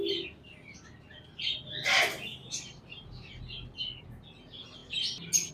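Caged lovebirds chirping and chattering in many short, high calls, with one louder squawk about two seconds in.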